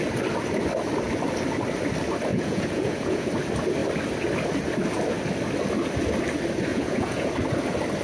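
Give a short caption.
Shallow mountain stream running over stones: a steady babble of rippling water.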